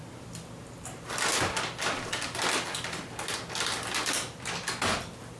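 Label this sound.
plastic bag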